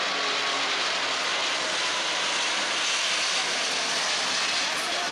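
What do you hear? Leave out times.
Airbus A380-841's four Rolls-Royce Trent 970 turbofans at takeoff thrust, a loud steady jet roar as the airliner lifts off and climbs out.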